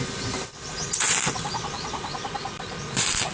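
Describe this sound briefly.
Scattered sharp metal clinks and taps as a steel plate is set under a bench grinder's base and a stick-welding electrode holder is brought against it.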